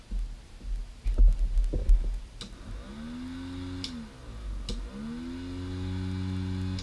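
Small Snap Circuits DC motor with a fan blade, run twice for about two seconds each: its hum rises in pitch as it spins up, holds steady, and falls away as it stops, with a few sharp clicks from the press switch. Low knocks of handling on the board come before it.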